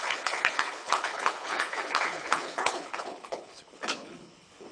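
Audience applauding, the clapping thinning out and dying away about three to four seconds in.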